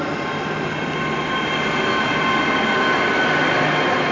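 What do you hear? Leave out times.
Great Western Railway Hitachi Intercity Express Train running along the platform.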